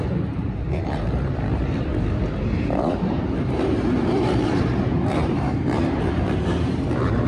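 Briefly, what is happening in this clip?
Several supercross dirt bikes riding the track together, a steady, loud blend of engines rising and falling in pitch as the riders throttle on and off.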